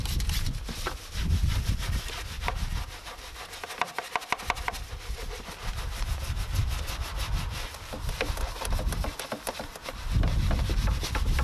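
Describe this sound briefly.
Bristle brushes scrubbing over soapy, grimy engine parts: a rapid back-and-forth rasping, with uneven low rumbles underneath.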